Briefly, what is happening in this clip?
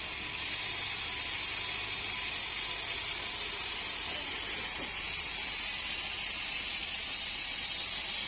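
Large band sawmill running and cutting lengthwise through a teak log, a steady high-pitched machine noise that holds even throughout.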